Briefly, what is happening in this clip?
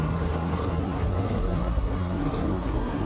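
Car engine and road noise heard from inside the cabin while driving, a steady low hum whose pitch shifts now and then with engine speed.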